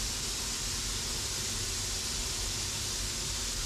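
Steady hiss of steam from a small vertical-boilered steam locomotive in steam, with a low rumble underneath and no separate knocks or clicks standing out.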